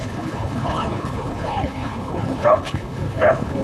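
Border collie barking twice, two short loud barks about three-quarters of a second apart, over background chatter.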